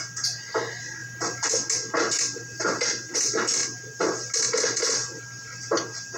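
Irregular knocks, clicks and rustles of things being handled and moved about, with no speech.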